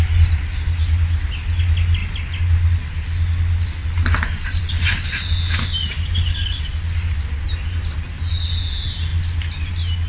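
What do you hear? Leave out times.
Several songbirds singing and chirping throughout, short trills and calls overlapping, over a steady low rumble.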